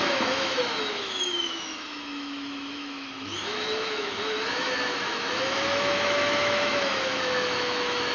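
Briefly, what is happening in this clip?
Canister vacuum cleaner running.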